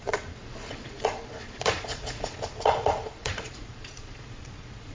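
Light clicks and taps of a precision screwdriver and small parts while an iPhone 6 display assembly is worked on, with a screw set into a metal parts tray. About a dozen separate ticks over three seconds, the two loudest close together about three seconds in.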